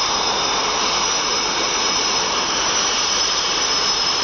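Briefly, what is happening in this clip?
Lockheed F-117 Nighthawk's twin F404 turbofan engines running on the ground as it taxis: a steady jet rush with a high turbine whine.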